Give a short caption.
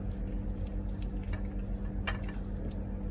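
Small dog eating meat scraps off a tray, chewing and licking with many small wet clicks and smacks and a few louder clicks. A steady low hum runs underneath.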